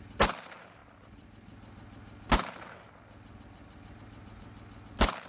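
.357 Magnum handgun fired three times, about two to three seconds apart, each sharp shot followed by a short echo.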